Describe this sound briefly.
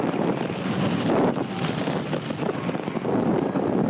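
Wind buffeting the microphone as the California Screamin' roller coaster train races along the track at speed.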